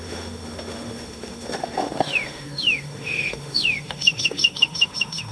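A bird calling: three high falling whistles, then a quick run of about ten short high notes, over a faint steady low hum.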